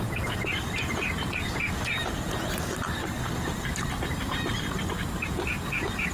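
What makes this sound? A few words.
frog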